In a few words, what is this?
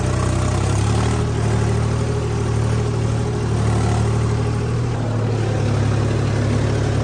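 tractor engine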